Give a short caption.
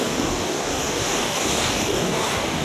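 Sea surf washing against shore rocks, with wind buffeting the microphone.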